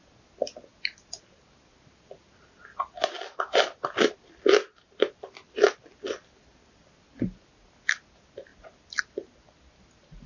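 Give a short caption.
Close-miked eating: a person biting and chewing sweets, with crunching in several dense bursts and scattered single mouth clicks between.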